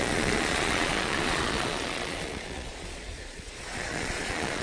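Small waves breaking and washing in over the sand in shallow surf, the wash easing about three seconds in and building again.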